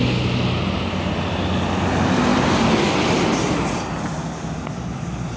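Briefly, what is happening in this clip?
Diesel trucks and a van passing close by on a highway.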